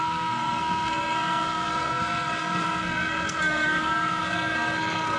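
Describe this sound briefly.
Monarch 10EE lathe's motor-generator drive running.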